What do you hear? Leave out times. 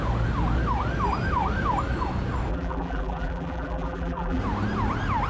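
Over a low hum, a siren-like warble rises and falls in repeated sweeps.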